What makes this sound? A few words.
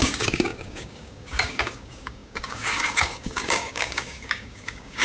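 plastic packaging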